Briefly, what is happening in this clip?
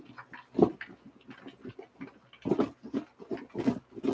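Kitchen handling sounds while breading chicken.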